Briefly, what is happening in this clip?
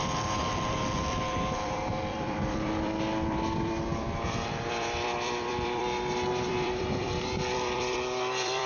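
Propeller engine of a light tow plane flying overhead.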